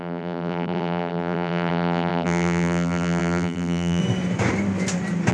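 TCR touring cars' turbocharged four-cylinder engines running hard in a racing pack. About halfway through, the sound changes abruptly to a brighter, closer engine note at high revs.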